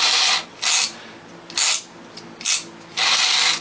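A single small motor and plastic gear train in a ratchet-modified Tomy Dingbot toy robot whirring in five bursts as it is driven forward in spurts. The first and last bursts are the longest, with three short ones between.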